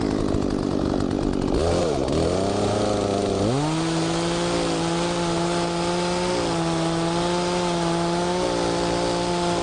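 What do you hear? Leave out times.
Chainsaw cutting through an apple tree limb.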